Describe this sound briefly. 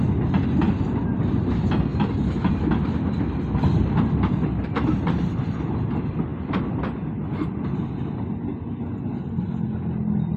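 Freight train of loaded container flatcars rolling past: a steady rumble of steel wheels on rail with clickety-clack over the rail joints.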